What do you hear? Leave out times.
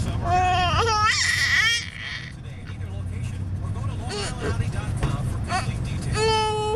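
A baby's high-pitched squeals and whiny babbling, rising and falling, over the low rumble of road noise inside a moving car.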